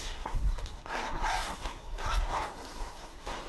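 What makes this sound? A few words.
dog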